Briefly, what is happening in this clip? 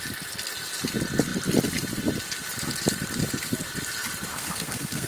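Water gushing and splashing unevenly over a young bull's body and onto muddy ground as the animal is bathed.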